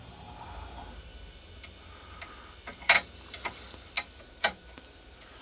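A few sharp metallic clicks and knocks from the lathe's slide and cross-drill fittings being set by hand, the loudest about two and a half seconds in and three more over the next two seconds, over a faint low hum.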